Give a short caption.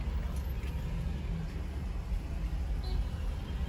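Car cabin noise while driving: a steady low rumble of engine and road noise, with a few faint clicks.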